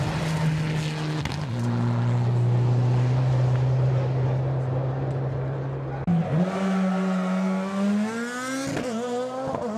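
Rally car engines at full throttle, heard in quick cuts. First an engine holds steady high revs. Then, about six seconds in, a car accelerates hard, its note climbing, with two brief breaks for gear changes near the end.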